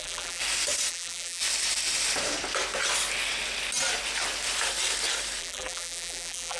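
Chicken pieces sizzling over high heat in a wide steel pan, being cooked dry. A slotted spatula stirs them, with several scrapes and knocks against the pan. The sizzle cuts off suddenly near the end.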